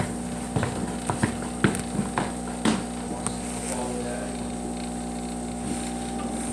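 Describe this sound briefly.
Steady electrical hum from aquarium equipment.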